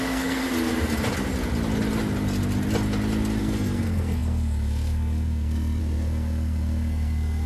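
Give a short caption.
Side-by-side UTV engine running as it drives along a dirt forest track, its pitch rising and falling with the throttle.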